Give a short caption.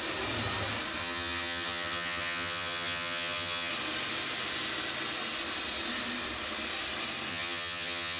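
Automatic PCB V-cut depaneling machine running, its circular-blade spindle motor and dust extraction giving a steady high hiss. Several stretches of rapid pulsing come as the blade cuts through the circuit-board panel.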